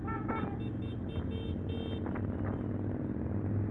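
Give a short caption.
Motorcycle engine running under way.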